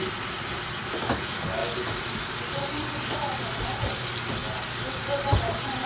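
Ground venison patty frying in hot olive oil in a nonstick skillet: a steady sizzle with many small crackles and pops from the oil. A few knocks near the end.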